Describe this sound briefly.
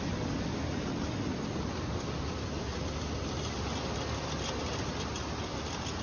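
Preet 987 combine harvester running while its unloading auger pours threshed soybeans into a tractor trolley.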